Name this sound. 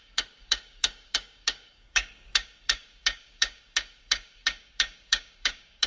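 hammer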